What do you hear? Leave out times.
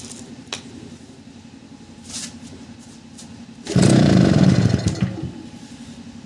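Power sprayer's small petrol engine being rope-started after a carburetor repair.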